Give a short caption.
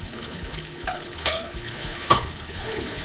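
Spaghetti being stirred in a frying pan of olive oil and pasta water, sizzling steadily.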